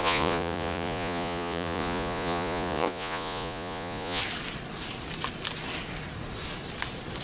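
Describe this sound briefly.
Dry sand-cement and charcoal chunks being crushed and crumbled by hand in a plastic basin, grit and powder sifting down with scattered small clicks.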